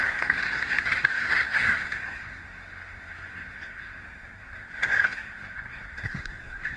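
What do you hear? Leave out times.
Link-Belt track excavator running with a steady engine drone and whine while it tears down a wooden house.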